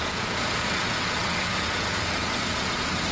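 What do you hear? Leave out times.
Street traffic: a queue of cars idling at a level crossing.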